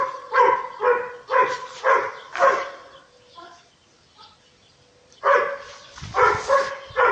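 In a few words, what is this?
dog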